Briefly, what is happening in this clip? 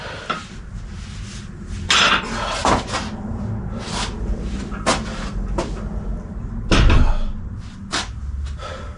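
Scattered metal clanks and knocks from weight-training equipment being handled.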